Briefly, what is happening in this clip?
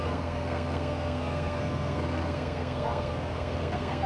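Steady drone of a small single-engine high-wing jump plane's engine and propeller, heard from inside the cabin while climbing, with faint voices talking under it.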